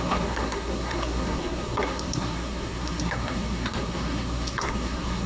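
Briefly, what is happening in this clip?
Canon PRO-300 inkjet photo printer working.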